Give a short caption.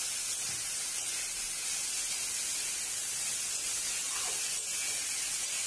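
Sliced onions and green chillies frying in oil in a steel kadai: a steady sizzle, with a spatula stirring them now and then.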